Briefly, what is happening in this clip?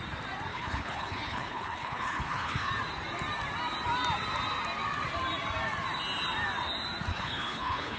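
The din of a large multi-court volleyball hall: many voices talking and calling at once, with volleyballs being struck and bouncing on the courts and short squeaks from shoes on the court surface.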